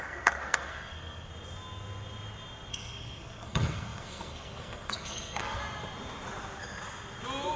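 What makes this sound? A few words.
table tennis ball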